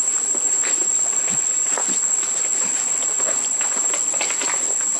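Steady, high-pitched insect drone, with scattered light rustles and taps from macaques moving over rocks and dry leaves.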